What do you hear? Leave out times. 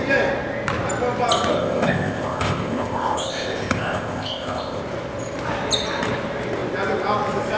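Basketball game in a gym: the ball bouncing on the hardwood court with repeated sharp knocks, over a steady bed of crowd and player voices echoing in the large hall. A thin steady hum runs beneath.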